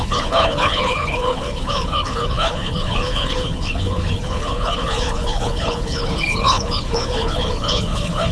whooper swan soundscape ... dpa 4060s clipped to a bag to zoom f6 ... folly pond ... bird calls from ... teal ... shoveler ... mallard ... oystercatcher ... mute swan ... barnacle geese ... wigeon ... lapwing ... redwing ... dunlin ... curlew ... jackdaw ... wren ... dunnock ... lapwing ... some background noise ... love the occasional whistle from wings as birds fly in ... possibly teal ... bits of reverb from the whoopers call are fascinating ... time edited unattended extended recording ...